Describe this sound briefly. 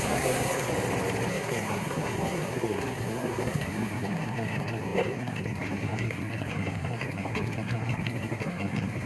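18 horsepower Duromax 440 engine on a repowered Farmall H running steadily under load, driving a bush hog rotary cutter through pasture grass.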